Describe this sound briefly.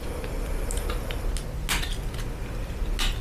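Utility knife paring flash off a hard knob of re-melted milk-bottle plastic: faint, scattered snicks and scrapes of the blade.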